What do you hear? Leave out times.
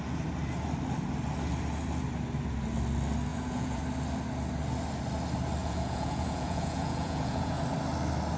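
Heavy diesel engines of earthmoving machinery running, their pitch slowly rising and falling.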